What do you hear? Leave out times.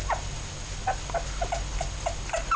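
Eight-day-old Labrador Retriever puppies squeaking and whimpering.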